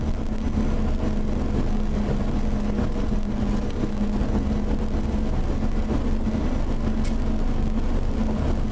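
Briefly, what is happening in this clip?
Steady engine drone and road noise of a car being driven.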